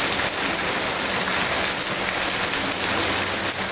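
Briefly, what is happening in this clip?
Heavy tropical downpour: a steady, even hiss of rain pouring down, with runoff spilling off a roof edge.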